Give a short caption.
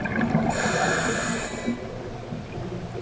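A scuba diver breathing through a regulator underwater: a few slow breaths, each a hiss of inhaled air and a burst of exhaled bubbles.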